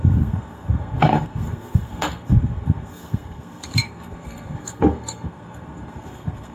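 Black-lacquered metal lamp parts handled on a workbench: a few light knocks and clicks, and a short ringing metallic clink about three and a half seconds in.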